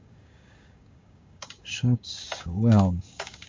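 Typing on a computer keyboard: a short run of keystrokes starting about one and a half seconds in, as a few letters are typed.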